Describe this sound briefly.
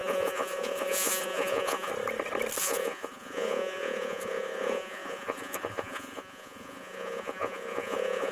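A small vehicle's engine runs as it is driven over a snowy trail.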